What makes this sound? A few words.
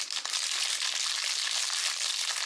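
plastic wrapper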